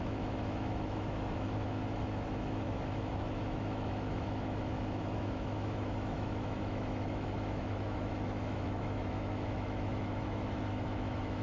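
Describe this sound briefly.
Honda Monkey's 125 cc single-cylinder engine running at a steady cruising speed, its note held even, under wind and road noise.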